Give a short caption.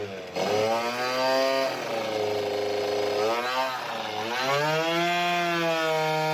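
Yamaha Jog 50cc two-stroke scooter engine running on a dyno's rollers. It revs up and down in several quick rising-and-falling blips.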